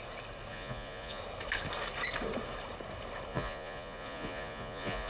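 Steady high-pitched chorus of rainforest insects, with a few sharp knocks, the loudest a little under two seconds in.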